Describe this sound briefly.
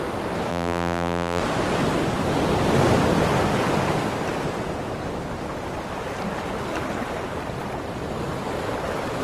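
Heavy North Sea surf breaking and washing over a rocky shore.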